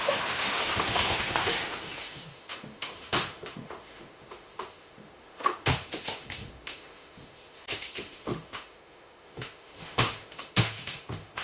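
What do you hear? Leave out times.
A crow bathing in a plastic basin of water, beating its wings in the water to splash.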